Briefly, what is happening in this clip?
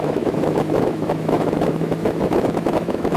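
Tow boat's engine running steadily at speed, with wind and water rush.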